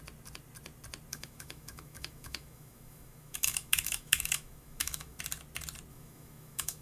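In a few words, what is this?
computer keyboard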